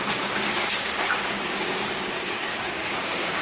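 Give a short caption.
Remote-controlled Lego City trains running on plastic track: a steady whirring rattle of the motors and wheels, with a few light clicks of Lego bricks being fitted together.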